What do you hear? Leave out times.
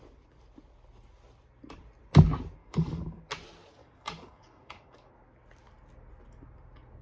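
A quick run of knocks and clicks from objects being handled at a table.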